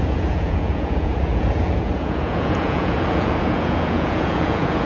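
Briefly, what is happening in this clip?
Steady outdoor background rumble and hiss with no distinct event; its colour shifts slightly a few times.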